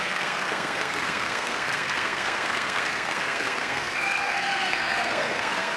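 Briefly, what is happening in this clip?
Audience applauding steadily.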